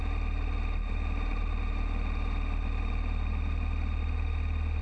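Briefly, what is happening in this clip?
Harley-Davidson Deluxe's V-twin engine running steadily while the motorcycle cruises at road speed, heard alongside wind and road noise.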